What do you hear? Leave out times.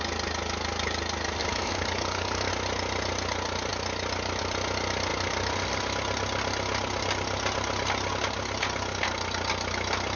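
1959 Case 300B tractor's four-cylinder gas engine running steadily.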